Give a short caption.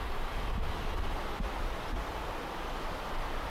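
Ocean surf washing onto a sandy beach.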